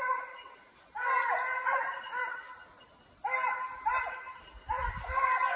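Several hunting dogs baying on a hare's trail: drawn-out, overlapping bawling in bouts of a second or more with short breaks between them. This is the sound of the pack running a hare.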